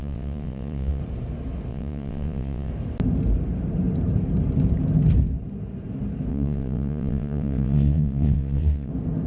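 A car driving at speed: a steady low rumble of road and engine noise, with a few faint clicks scattered through it.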